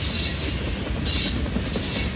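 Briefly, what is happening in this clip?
Norfolk Southern freight train led by SD70ACe locomotives.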